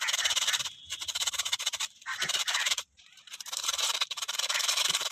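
80-grit sandpaper rubbed by hand over the fibrous outside of a coconut shell half: a rasping scrape in strokes of about a second each, with short breaks between them.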